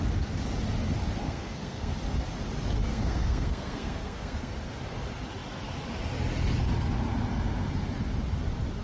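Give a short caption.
Passing vehicles on a city street.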